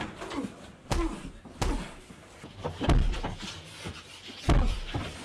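A heavy wooden door slammed and banged, four loud thuds over a few seconds, the last two loudest, with a voice between the bangs.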